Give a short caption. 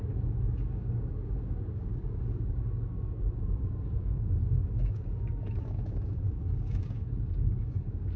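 Steady low road and tyre rumble heard from inside the cabin of a moving Tesla Model S. The car is electric, so there is no engine note.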